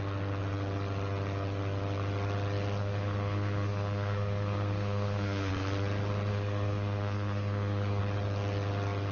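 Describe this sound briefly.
Inside the cabin of a small light propeller airplane in flight: the engine and propeller drone steadily with a strong low hum.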